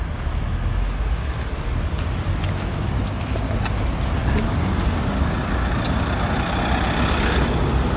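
Road traffic on the street alongside: a steady rumble of passing cars and tyres, with one vehicle growing louder about five and a half to seven and a half seconds in. A couple of sharp clicks stand out above it.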